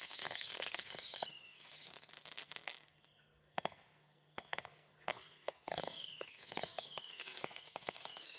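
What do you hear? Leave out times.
Lesli Firespitter 102-shot firework cake firing shot after shot, each a falling whistle, over sharp pops and crackles.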